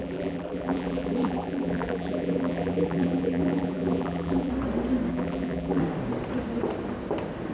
Lyon, Passage de l'Argue
Lyon, Passage de lArgue
Minidisc recording from 1999